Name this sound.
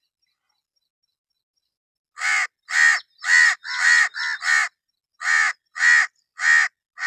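crow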